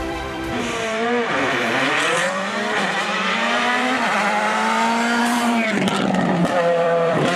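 Rally car engine at full throttle, its pitch climbing and then dropping sharply at each of several gear changes as it accelerates past.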